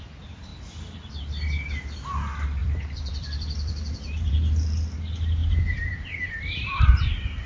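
Several small songbirds chirping and trilling in the background, with quick repeated trill notes and short rising and falling chirps. Beneath them runs a low rumble, with a few low thumps near the end.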